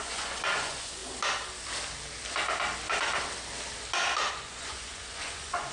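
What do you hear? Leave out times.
A slotted utensil stirring flaked salt cod into a frying mix of peppers, onion and tomato in a stainless steel pot. Irregular scrapes and knocks against the pot come over a low sizzle.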